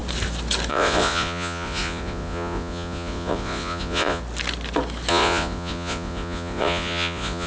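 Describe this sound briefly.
Parchment paper lining a plastic container crinkling and rustling in short irregular bursts as a spatula spreads whipped cream against it, with scattered light ticks.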